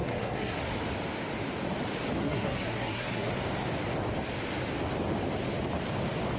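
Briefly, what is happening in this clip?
Small surf breaking and washing up a sand-and-shingle beach, with a steady wind buffeting the microphone.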